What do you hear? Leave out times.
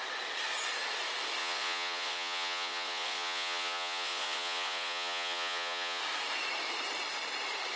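A JR Freight EF210 electric locomotive approaches with a steady whine.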